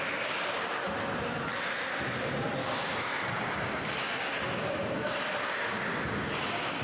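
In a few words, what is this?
thud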